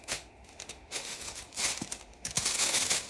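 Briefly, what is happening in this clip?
Packaging rustling and crinkling as small parcel items are handled.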